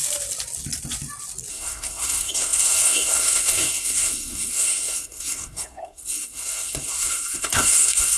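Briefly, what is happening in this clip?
A knife cutting apart a raw whole chicken in a steel bowl: skin and flesh tearing, the crinkle of plastic food-handling gloves, and a couple of sharp knocks of the blade.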